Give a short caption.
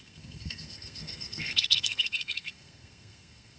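Flamboyan songbird calling.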